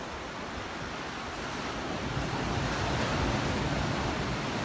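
Sea waves washing onto a rocky shore, growing louder about halfway through, with wind rumbling on the microphone.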